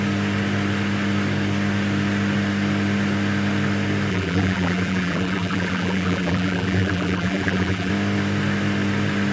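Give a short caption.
Samsung Ecobubble 8kg front-load washing machine spinning its drum at speed.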